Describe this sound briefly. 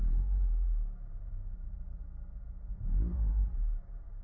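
Peugeot 207's 1.4 VTi four-cylinder petrol engine through an AMA aftermarket exhaust.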